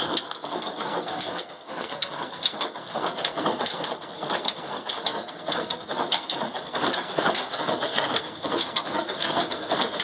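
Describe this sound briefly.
Old Ruston-Hornsby-type desi diesel engine running a flat-belt drive to a chakki flour mill: a loud, continuous, dense clatter of the engine, spinning pulleys and slapping belts.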